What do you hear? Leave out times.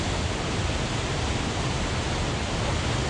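Waterfall rushing, a loud steady noise with no break.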